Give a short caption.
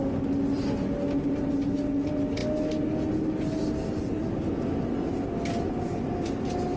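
Interior running noise of a Stockholm X10 electric commuter train: a steady low rumble with a whine that climbs slowly in pitch as the train gathers speed, plus scattered light clicks.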